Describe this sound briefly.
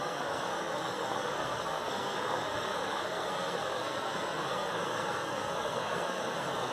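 Rushing water of a rocky creek running through rapids: a steady, even rush that starts and stops abruptly.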